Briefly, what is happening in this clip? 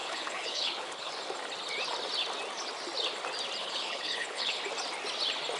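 Small waves lapping at the edge of a reservoir, a busy patter of little splashes.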